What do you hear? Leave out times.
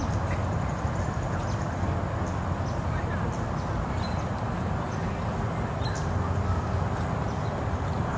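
Outdoor garden ambience: a steady low background hum, with short bird chirps and calls scattered through it and a faint steady high tone.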